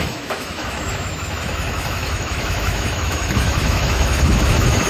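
Tractor engine running with a low rumble that grows louder toward the end.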